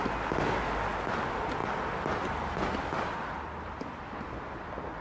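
Fireworks going off: about ten sharp bangs at irregular intervals over a continuous crackle, growing quieter toward the end.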